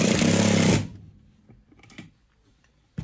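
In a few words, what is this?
cordless driver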